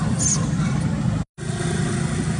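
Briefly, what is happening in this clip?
Baby macaque screeching in short high-pitched bursts as a bigger monkey wrestles it down.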